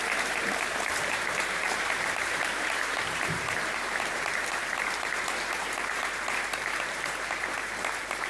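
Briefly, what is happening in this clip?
Audience applauding.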